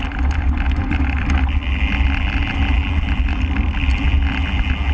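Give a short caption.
Cannondale Scalpel mountain bike ridden fast over a forest singletrack: continuous tyre rumble on dirt with small rattles and knocks from the bike, and wind buffeting the action camera's microphone.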